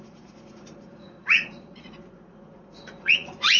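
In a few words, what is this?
bird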